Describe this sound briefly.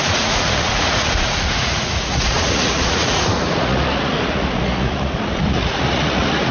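Ocean surf breaking and washing up the sand in a steady hiss and rush, with wind buffeting the microphone in a low rumble.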